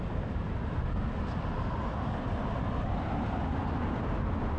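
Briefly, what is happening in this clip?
Steady wind rumble on the microphone from riding a bicycle, mixed with city street traffic.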